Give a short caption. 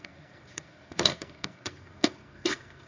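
Metal spoon scraping and knocking against a stainless steel vessel while cooked rice is stirred and mixed.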